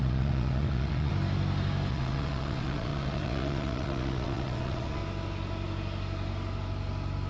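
A motor running steadily at an even speed, with a low constant hum and a few faint steady tones above it.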